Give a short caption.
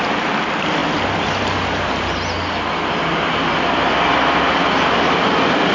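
Steady rushing of flowing river water.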